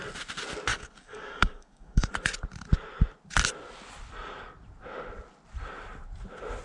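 Footsteps on a rocky mountain trail: a few sharp clicks and scrapes on stone, then a steady rhythm of about two steps a second.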